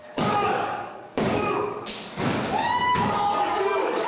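Two hard impacts in a wrestling ring, about a second apart, each sudden and echoing around the hall, followed by a long held shout.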